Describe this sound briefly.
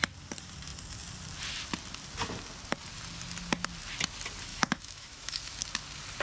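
Charcoal grill fire crackling.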